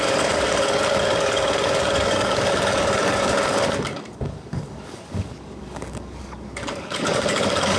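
Sewing machine stitching a narrow folded hem in cloth. It runs for about four seconds, stops for about three, then starts again near the end.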